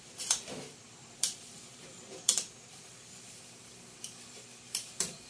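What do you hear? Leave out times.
Metal cookware on a stove: a pan and utensil giving a string of irregular clinks and knocks, some in quick pairs, over a steady low hum.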